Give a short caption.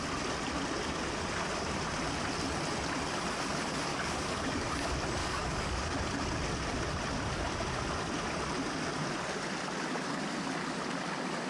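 Creek water rushing steadily over rocks. A low rumble comes and goes underneath it.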